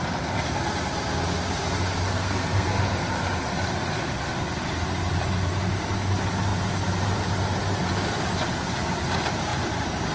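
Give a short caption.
Yanmar HS2000 sugarcane harvester's 187 hp engine running steadily as the machine cuts cane, a loud, even drone with a dense mechanical hiss over it.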